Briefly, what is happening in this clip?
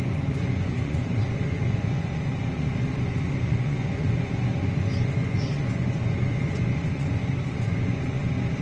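Claas Axion 850 tractor's six-cylinder diesel engine running steadily under load, pulling a Kuhn Varimaster reversible plough through the soil.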